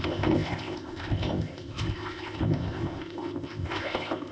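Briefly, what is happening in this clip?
Small boat engine running steadily, while a wet fishing net is hauled by hand over the gunwale with irregular rustles and splashes.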